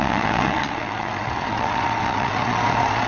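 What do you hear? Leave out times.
Kubota M9540 tractor's four-cylinder diesel engine running steadily under load as it pulls a disc plough through dry soil, with occasional clicks and clatter.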